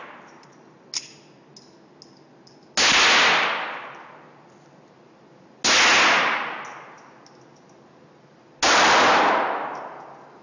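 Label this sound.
pistol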